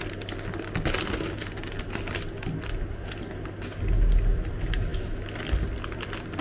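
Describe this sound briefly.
Plastic food packaging being handled.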